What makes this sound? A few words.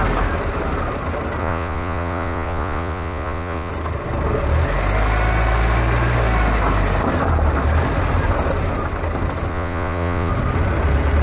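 vehicle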